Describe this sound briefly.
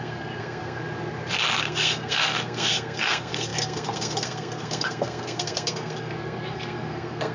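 Wire whisk beating egg yolks and oil in a glass bowl to make mayonnaise, heard as several bursts of rapid clinking against the glass. A steady low hum sits underneath throughout.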